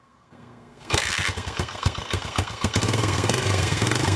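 Suzuki DR-Z125L's 124 cc air-cooled four-stroke single-cylinder engine starting up about a second in, firing unevenly at first, then settling into a steady idle. It is being run up just after an oil change.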